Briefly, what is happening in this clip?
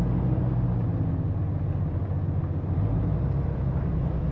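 Dodge Ram 3500 pickup's engine running as the truck drives along a dirt road.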